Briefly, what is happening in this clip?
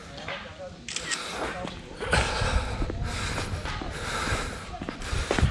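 Footsteps on stone paving and stone steps at an irregular walking pace, with low rumbling noise on the microphone coming and going and indistinct voices.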